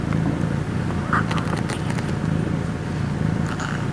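A cat purring faintly in a pulsing rhythm that comes and goes with its breaths, with a few small clicks and rustles.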